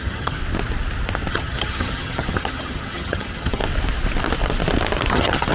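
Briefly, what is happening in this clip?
Rain falling, with many separate drops tapping sharply close by and a steady low rumble underneath.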